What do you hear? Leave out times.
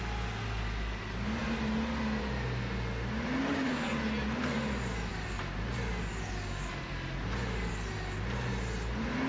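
Toyota 7FGU25 forklift's gasoline engine running.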